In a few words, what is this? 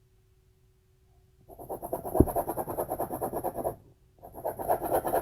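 colored pencil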